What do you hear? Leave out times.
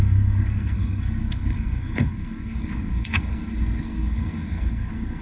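Hand cutters being forced through a thick motor battery cable, with sharp snaps as the copper strands give way.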